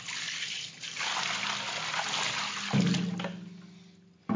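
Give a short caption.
A bucket of water poured into a wheelbarrow tub onto flood bags.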